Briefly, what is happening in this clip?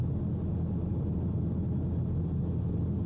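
Cabin sound of a Mitsubishi Lancer Evolution X MR on the move: its turbocharged 2.0-litre four-cylinder, fitted with an aftermarket exhaust, drones steadily over tyre and road noise at a fairly constant speed.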